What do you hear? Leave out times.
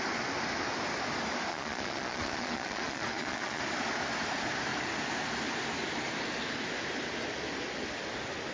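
Mountain river rushing steadily over rocks.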